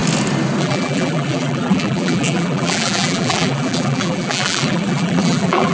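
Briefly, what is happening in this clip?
Clear adhesive protective film crinkling and peeling as it is unrolled from its roll, handled and rubbed down onto a bathtub by hand, in irregular short rustling bursts with a couple of sharp clicks.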